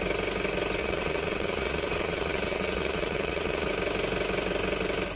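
Mahindra Bolero pickup's engine running steadily at low revs, close by; its sound drops in level near the end.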